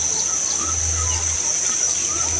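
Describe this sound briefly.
Rural ambience: a steady high-pitched insect drone with many short bird chirps and calls over it, and a low rumble that comes and goes.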